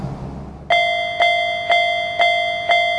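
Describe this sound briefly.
A passing truck's low engine rumble.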